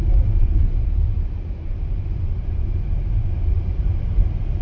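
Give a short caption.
Cabin noise of a Fiat Egea Cross 1.6 Multijet diesel on the move: a steady low rumble of engine and road noise heard from inside the car.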